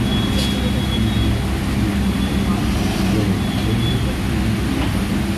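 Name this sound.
hum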